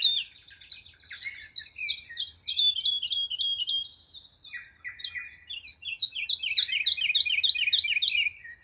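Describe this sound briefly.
Garden songbirds singing.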